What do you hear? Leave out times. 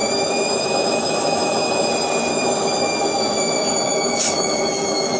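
Indesit front-loading washing machine running with a steady motor whine as the drum turns.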